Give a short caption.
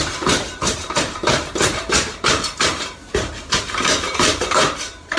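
Metal garden spade digging over stony soil in a raised bed.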